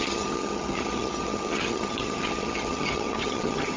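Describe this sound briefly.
A person eating.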